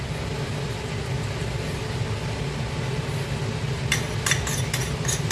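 Steady low background hum, with a few light clicks and taps about three and a half seconds in and again near the end.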